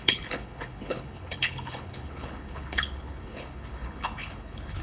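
A person chewing a mouthful of rice with shrimp and squid, with a handful of faint sharp clicks of a spoon and fork against a glass plate.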